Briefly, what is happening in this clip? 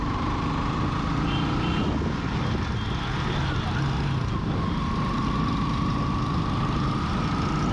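Bajaj Pulsar NS200 motorcycle's single-cylinder engine running at a steady cruise while riding, with wind and road noise. The engine note eases and picks up again slightly.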